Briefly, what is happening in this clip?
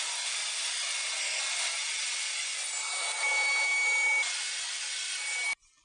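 A few short handling knocks.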